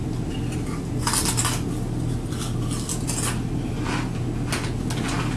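Crunching of ridged potato chips (Ruffles sour cream and onion) being bitten and chewed: a series of crisp crunches, the loudest about a second in and more every half second or so afterwards, over a steady low hum.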